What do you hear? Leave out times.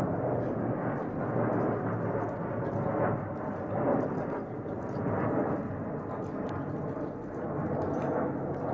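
Twin-engine Embraer regional jet passing overhead on landing approach, gear down: a continuous deep jet rumble that swells and eases in waves.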